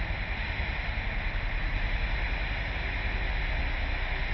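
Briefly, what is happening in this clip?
Steady hiss of static over a deep rumbling drone, slowly swelling and easing in loudness.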